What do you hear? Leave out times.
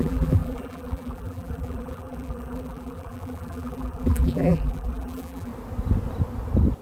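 Honeybees from an opened nucleus colony buzzing in a steady hum.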